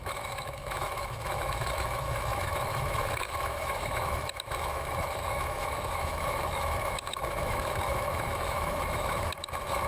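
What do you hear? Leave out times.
Wind rumbling on a handlebar-mounted camera as a bicycle rolls along a paved road, with a steady tyre and drivetrain whir.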